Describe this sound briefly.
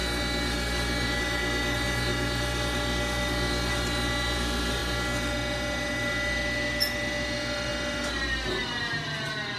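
Flywheel grinder with a vitrified FGW37 grinding wheel grinding a hardened clutch floater plate.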